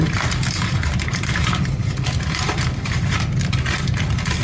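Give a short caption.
Pleated origami paper rustling with many small, faint, irregular crackles as it is folded and pressed into shape by hand.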